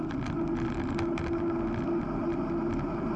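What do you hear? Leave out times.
Onboard ride noise from a moving bike.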